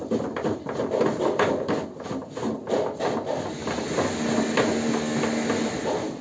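Rapid knocking and scraping, several strikes a second, from hands working at a flanged butterfly valve on a large plastic pipe, with a brief low steady hum about four seconds in.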